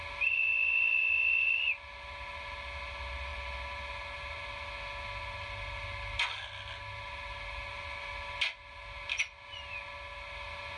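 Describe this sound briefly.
Sound decoder of an H0 model electric locomotive playing through its small speaker.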